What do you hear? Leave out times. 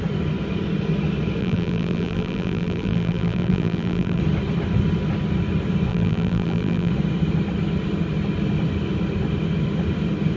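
Cabin noise of an Embraer EMB 120 Brasilia's twin Pratt & Whitney Canada PW118 turboprops running at taxi power: a steady, loud drone with a deep hum underneath and a few thin, steady whines above it.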